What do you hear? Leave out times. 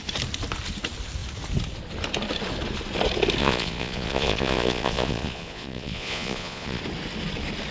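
2021 Gravity FSX Comp mountain bike's tyres rolling over a trail covered in dry fallen leaves, with wind rumbling on the microphone.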